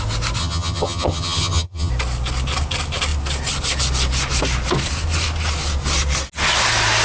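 Stiff-bristled detail brush scrubbing a wet plastic door sill and trim, a scratchy rubbing in quick back-and-forth strokes. Near the end it gives way to a louder steady hiss.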